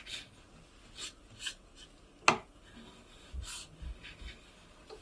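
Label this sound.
hand plane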